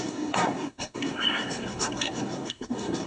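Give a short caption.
Pencil or crayon scratching on paper as a child colours in a workbook, heard over a video-call microphone.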